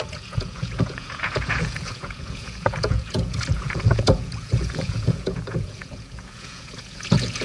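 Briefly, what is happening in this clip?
Handling noise aboard a plastic Hobie Outback fishing kayak.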